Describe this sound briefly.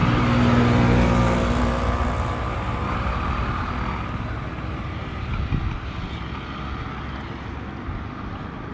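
Road traffic passing close by, cars and three-wheeler auto rickshaws.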